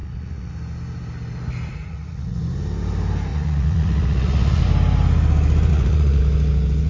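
Mercedes-Benz G-Class SUV engine pulling through soft beach sand, a low rumbling note that climbs in pitch and grows louder about two and a half seconds in, then holds steady.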